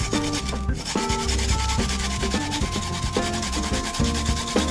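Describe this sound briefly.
A garlic clove being grated on a plastic hand grater: a steady rasping scrape of repeated strokes.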